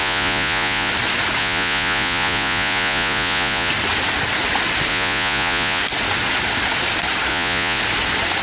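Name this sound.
trekking poles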